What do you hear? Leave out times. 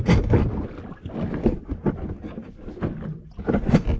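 Camera handling noise on a small boat: a string of irregular knocks, bumps and rustles as the camera is picked up and repositioned.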